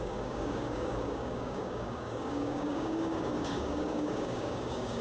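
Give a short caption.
Steady low mechanical hum.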